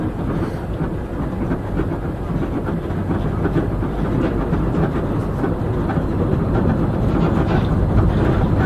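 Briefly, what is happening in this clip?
Moscow monorail car running between stations, heard from inside the cabin: a steady running noise that slowly grows louder.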